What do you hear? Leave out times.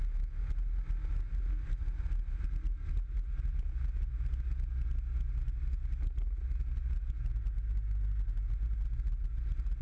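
PGO 500i off-road buggy's engine running as it drives up a rough trail, heard on board as a steady, loud low rumble.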